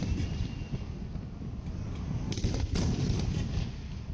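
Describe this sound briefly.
Aerial firework shells bursting in sharp booms that come in clusters.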